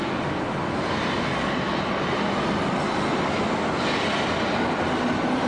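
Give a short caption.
DUEWAG U2-series Stadtbahn train pulling out of an underground station: the traction-motor whine rises steadily in pitch as it accelerates and the running noise grows louder.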